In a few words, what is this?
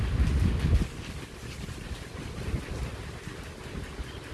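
wind noise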